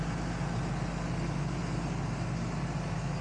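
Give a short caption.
Diesel engine of a KOTECH PDB 10-6 portable air compressor running steadily.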